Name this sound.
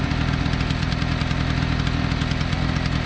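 generator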